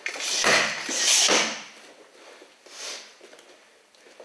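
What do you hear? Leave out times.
Strikes landing on handheld foam kicking mitts.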